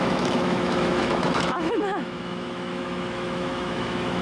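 Car ferry's engines running while docked: a steady low hum over a constant noise.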